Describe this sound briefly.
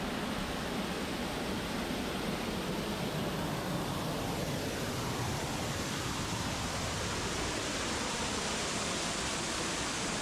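Waterfall on the Gooseberry River, a loud, steady rush of falling water.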